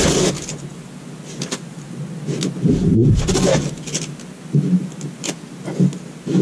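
Handling noises: scattered light clicks and rustles, with a short hiss at the start and a louder rustle a little over two and a half seconds in.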